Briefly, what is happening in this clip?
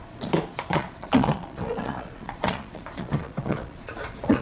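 Hard plastic air filter box knocking and rattling against the engine bay as it is worked down into place, a string of irregular clunks and taps.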